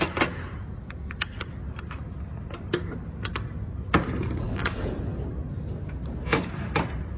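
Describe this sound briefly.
Scattered sharp metallic clanks and knocks, about eight in all, over a steady low rumble.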